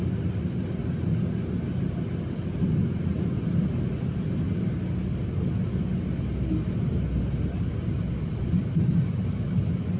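Steady low rumble of a moving passenger train heard from inside the carriage: wheels running on the rails, with a slightly louder bump near the end.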